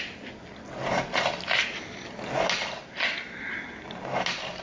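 Kitchen knife slicing through tomato and tapping down onto a cutting mat: about six uneven strokes.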